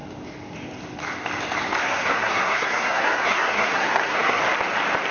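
Audience applauding: clapping breaks out about a second in, swells quickly and then holds steady.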